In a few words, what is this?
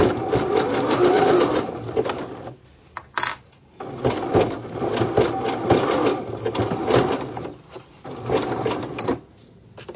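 sewing machine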